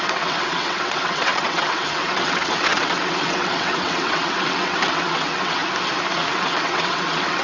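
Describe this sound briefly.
Steady road and wind noise of a moving vehicle, an even rush without changes, with a few faint ticks.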